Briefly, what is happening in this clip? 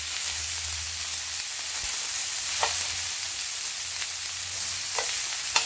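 Sliced onions sizzling in a stainless steel pan, close to browning, with metal tongs clicking against the pan at irregular intervals as they are tossed.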